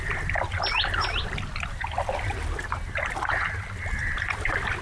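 Birds calling: many short chirps and a few quick falling whistles, over a steady low rumble.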